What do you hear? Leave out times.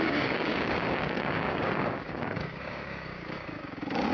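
Enduro motorcycle engine revving up and down under changing throttle as it is ridden hard.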